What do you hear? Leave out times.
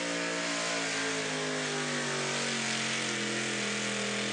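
Pickup truck engine run at full throttle while dragging a weight-transfer sled. Its note holds high and steady.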